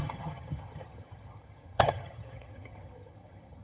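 Two aerial firework shells burst about two seconds apart. Each is a sharp bang, and after the first comes a rolling, echoing rumble with scattered crackle that slowly fades.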